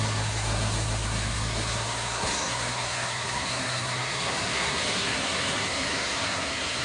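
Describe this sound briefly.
Diesel engine of the Asa Kaigan Railway ASA-300 railcar No. 301 running at idle.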